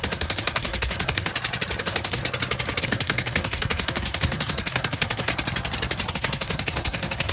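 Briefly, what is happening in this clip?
Engine of a wooden outrigger fishing boat running steadily under way, a fast, even beat, with the wake rushing along the hull.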